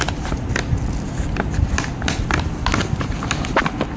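Plastic dog-treat packet crinkling and crackling as it is handled, with irregular sharp crackles.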